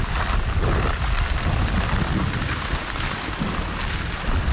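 Wind buffeting the microphone of a moving skier's camera, over the steady scrape of skis running on hard, icy groomed snow.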